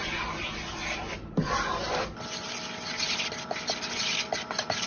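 A wooden spatula stirring and scraping a thick paste of chilli and spice powders in sesame oil around a metal pan, a continuous rasping rub.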